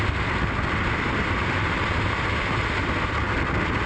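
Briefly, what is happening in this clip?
Skydiving freefall wind rushing over the camera's microphone: a loud, steady wind noise with no break.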